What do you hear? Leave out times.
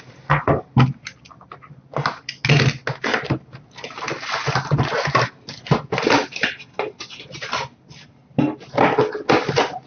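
Upper Deck Ice hockey card packs being torn open by hand: irregular bursts of ripping and crinkling, stopping briefly a few times.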